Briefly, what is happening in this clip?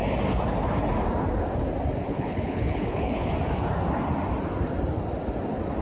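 Road traffic on the bridge: the steady rush of vehicles.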